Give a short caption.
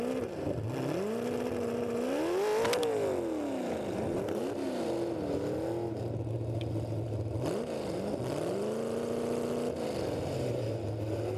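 A demolition derby car's engine blaring through open exhaust stacks on the hood, revving up and falling back over and over as the car drives.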